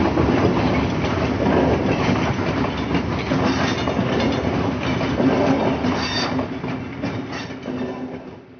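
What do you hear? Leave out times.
A train running along rails.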